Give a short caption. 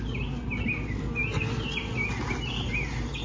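Honeybees humming steadily around an open Layens horizontal hive, with a sharp tap or two as a metal hive tool pries the wooden frames apart.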